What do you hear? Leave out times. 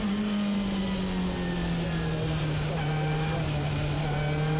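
2002 Suzuki GSX-R1000's inline-four engine running under load while riding, its note climbing as the throttle opens and easing off into corners, again and again. Several times the pitch drops suddenly at an upshift. A steady rush of wind and road noise runs under it.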